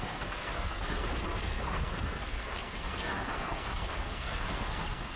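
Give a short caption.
Downhill mountain bike rattling and clattering over a rough dirt trail, with many short knocks and crunches from the tyres and bike, under heavy wind buffeting on a helmet-mounted camera's microphone.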